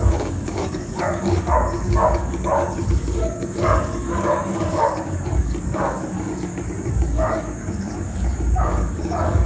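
Puppies grunting in short bursts, about two a second, while they tussle on their leashes, over a steady high insect buzz.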